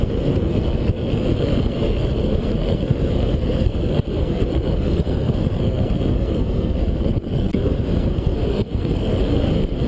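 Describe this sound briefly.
Loud, steady rush of airflow buffeting the glider-mounted microphone, mixed with the drone of the tow aircraft's engine during a hang-glider aerotow take-off and climb.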